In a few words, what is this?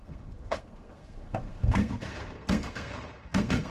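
shotgun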